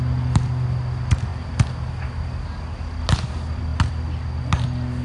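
Volleyball being struck during a rally: a series of sharp slaps of hands and forearms on the ball, the loudest a little past three seconds in, over a steady low hum.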